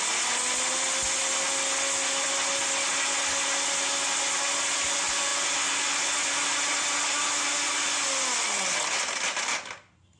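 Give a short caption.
Philips HL7699 750-watt mixer grinder's motor regrinding the last few pieces of dry coconut in its steel jar.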